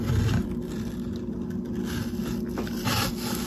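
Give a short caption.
Hand-cranked apple peeler-corer-slicer (Norpro Apple Master) turned slowly: faint scraping and rasping as the blade works into the apple turning on its prongs.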